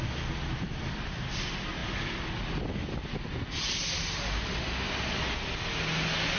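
City street traffic: a steady low rumble of heavy vehicles, with a sudden burst of hiss about three and a half seconds in that dies away over a second or so.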